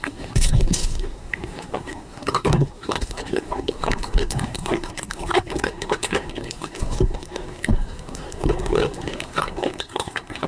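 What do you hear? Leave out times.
Crunching and chewing of clay slate bars coated in cream paste: a dense, irregular run of crisp cracks.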